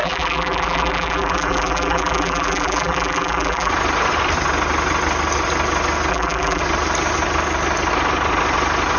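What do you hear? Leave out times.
A tractor-type engine running steadily at a low, even speed, with occasional sharp knocks.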